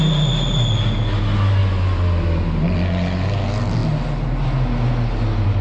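Touring race car engine running through a street-circuit corner, its pitch rising and falling with the throttle. A high thin whine fades out about a second in.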